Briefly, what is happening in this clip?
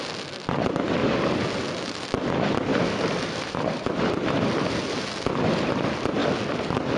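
Lesli Pyroconstrictor 25-shot firework cake firing its shots in a quick, tight tempo: a dense, continuous run of launch bangs and bursting breaks overlapping one after another.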